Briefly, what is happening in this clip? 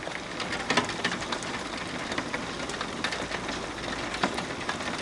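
Rain falling.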